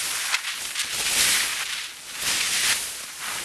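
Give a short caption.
Surf breaking and washing up a shingle beach, a steady rushing hiss.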